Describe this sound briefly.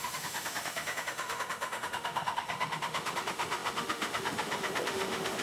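1.5-inch scale live-steam ALCO Northern locomotive working a riding train.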